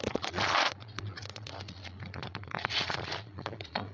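Fresh spinach leaves being handled and torn in a steel bowl: crisp rustling, crinkling and quick snapping, with the loudest burst of rustling about a second in.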